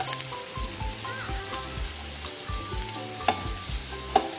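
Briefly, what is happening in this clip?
Diced red onion sizzling as it sautés in oil in a frying pan, stirred with a metal spoon that clicks and scrapes against the pan again and again.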